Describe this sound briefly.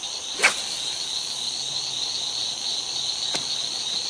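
Night insects calling: trains of rapid, even chirping pulses that start and stop several times over a steady high-pitched drone.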